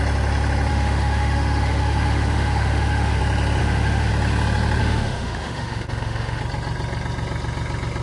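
Kubota L3130 tractor's diesel engine running steadily while the front loader lowers its bucket. About five seconds in, the engine drops to a lower, quieter idle.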